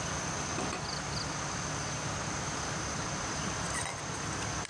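Steady low outdoor rumble and hiss with a thin, constant high-pitched tone over it, broken by a few light clicks of a metal spoon and camp pot lid being handled.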